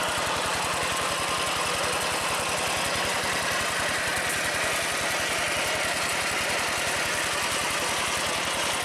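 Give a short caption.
Single-cylinder diesel engine of a two-wheel hand tractor running steadily while it works a muddy rice paddy.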